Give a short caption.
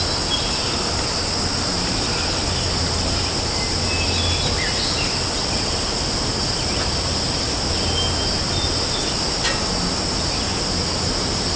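Steady, high-pitched chorus of insects, with a low hum underneath and a few faint short chirps scattered through.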